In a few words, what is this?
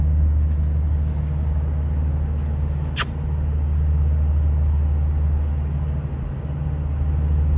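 rumble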